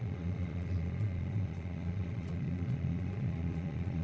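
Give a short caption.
Claas Axion 850 tractor's six-cylinder diesel engine running steadily under load while pulling a reversible plough through the soil, a constant deep rumble.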